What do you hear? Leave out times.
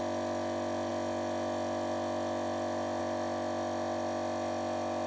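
Electric air pump running with a steady, unbroken hum, pressurizing a keg of tennis balls toward 30 psi.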